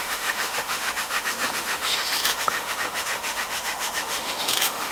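Hook knife cutting into the bowl of a hand-carved wooden spoon: quick, short, faint scraping strokes in a steady rhythm, several a second.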